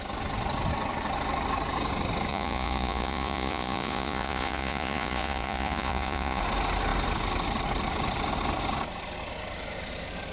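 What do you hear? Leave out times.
Scania R440 truck's diesel engine idling steadily.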